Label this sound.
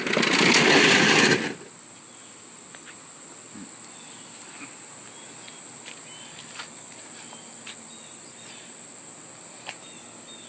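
tonneau cover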